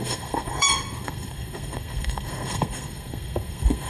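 A dog chewing a rubber squeaky toy: one short, high squeak about a second in, with faint clicks of chewing around it.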